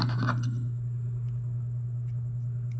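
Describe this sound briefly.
Light ticks and rustles from a white plastic USB charging cable being handled, over a steady low hum.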